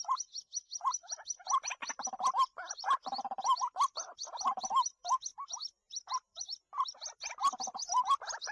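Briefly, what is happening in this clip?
White-breasted waterhen chicks calling for their parent.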